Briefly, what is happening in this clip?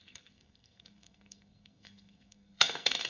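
Clear slime full of red plastic gems being stretched and squished by hand: scattered small clicks and crackles.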